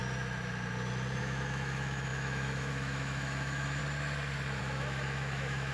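Off-road 4x4's engine running steadily under load during a pulling recovery through mud; its pitch steps up right at the start and then holds, with a faint high whine slowly climbing in pitch above it.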